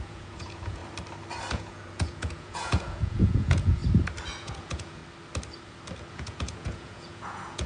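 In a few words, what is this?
calculator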